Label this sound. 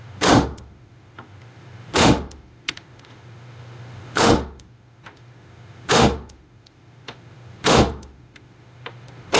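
pistol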